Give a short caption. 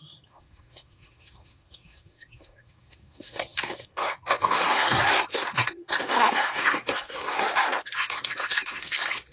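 Cooking noise at a steel pot: a metal spoon clinking and scraping against the pot in scattered sharp knocks.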